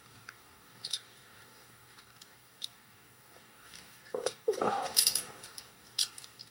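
Mostly near silence, with faint handling clicks as a small cloth drawstring bag is worked open. About four seconds in comes a louder second-long cluster of rustling and clicking, the wooden clothespins inside knocking together.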